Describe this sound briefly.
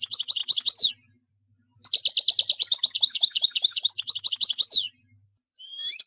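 European goldfinch singing.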